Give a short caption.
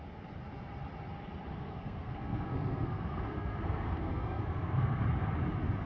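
Boeing 737 jetliner's engines at takeoff thrust during its roll down the runway.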